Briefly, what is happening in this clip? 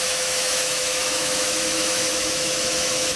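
Steady machine noise from a running motor: a hiss with a steady whine.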